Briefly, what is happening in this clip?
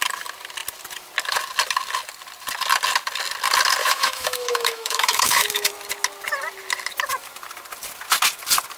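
Scattered clicks, knocks and clatter of tools and parts being handled, moved and set down on a wooden workbench, with quiet shuffling between the knocks.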